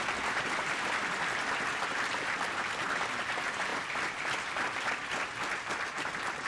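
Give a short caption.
Audience applauding in a large gymnasium.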